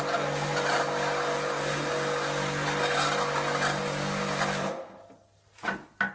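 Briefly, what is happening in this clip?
Drain-clearing machine working its line down a toilet trap, a motor running steadily with the water churning in the pan.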